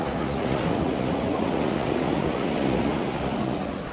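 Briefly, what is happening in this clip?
Sea surf on a sandy beach: waves breaking and foam washing up over the sand, with wind buffeting the microphone.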